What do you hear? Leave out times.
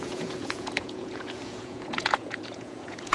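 Light scattered clicks of a spinning reel and line being handled on a float-fishing rod.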